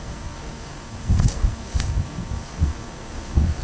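Carving knife cutting by hand into a small wooden figure, with dull low bumps from the hands working the wood and two sharp clicks about one and a half and two seconds in.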